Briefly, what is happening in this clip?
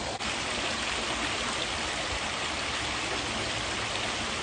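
Steady rush of water from a creek waterfall, with no distinct events.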